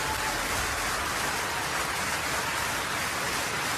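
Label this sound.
applause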